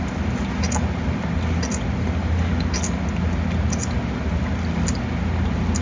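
Scattered small crisp clicks of a land crab (Cardisoma carnifex) picking at and chewing an apple slice with its claws and mouthparts, over a steady low hum.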